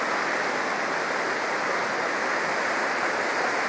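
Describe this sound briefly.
Muddy floodwater rushing in a torrent over rocks, a steady, loud, even rush of water.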